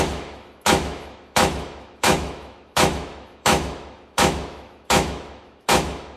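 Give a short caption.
A 2011-style pistol firing 18 single shots, each with a long echo tail.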